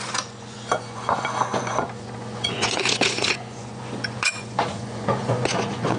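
Plates and cutlery clinking and clattering, a string of scattered knocks and clinks that crowd together about three seconds in, over a steady low hum.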